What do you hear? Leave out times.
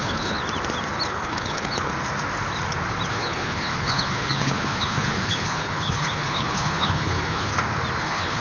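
Brood of Rouen ducklings peeping: many short, high cheeps scattered throughout, over a steady background hiss.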